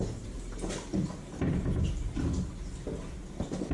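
Scattered knocks and clunks of kitchen handling, with the loudest thud near the end.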